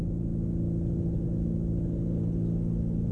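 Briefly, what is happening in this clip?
A loud, steady mechanical hum of several held low tones over a rumble, not changing in pitch, with a few faint clicks late on.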